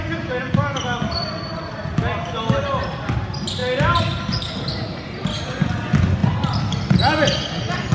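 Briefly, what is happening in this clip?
Game sounds of indoor basketball in a large gym: players' and spectators' voices calling out, a few sneaker squeaks on the hardwood, and the ball bouncing.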